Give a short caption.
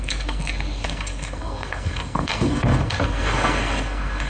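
Shih Tzu crunching dry kibble from its bowl: irregular crisp crunches and clicks as it bites.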